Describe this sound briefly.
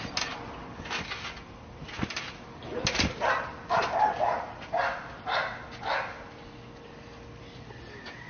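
A dog barking in several runs of short barks, with a few sharp knocks in between.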